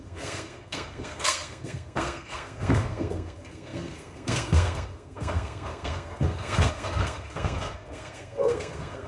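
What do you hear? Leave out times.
Irregular knocks and low thumps of workers moving on an aluminium stepladder and handling an LED strip light.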